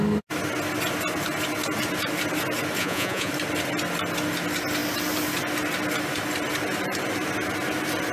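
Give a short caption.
Outdoor construction-site ambience: an engine running steadily with voices in the background.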